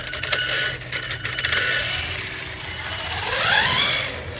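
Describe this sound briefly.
Radio-controlled trail trucks crawling over rough ground.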